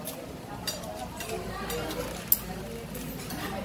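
A metal spoon scooping rice from a woven bamboo rice basket onto a plate, giving a few light clicks and clinks against the basket and the crockery, over the murmur of voices.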